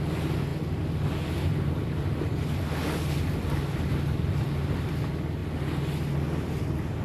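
A small boat's 35 hp diesel engine running steadily under way, a constant low drone, with wind on the microphone and water rushing past the hull. The sound cuts out for an instant near the end.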